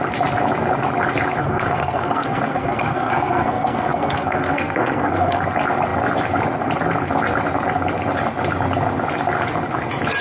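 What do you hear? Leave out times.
Thick chicken curry boiling in an open pressure cooker pot, a continuous dense bubbling with many small pops.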